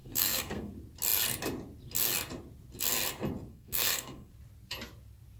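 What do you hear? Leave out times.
Socket ratchet wrench tightening a bolt on a steel wall-mount bracket.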